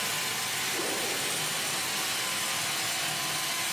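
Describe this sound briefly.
Wravor WRC 1000 horizontal band sawmill cutting lengthwise through a log: the band blade makes a steady sawing noise in the wood over the hum of the machine's motors.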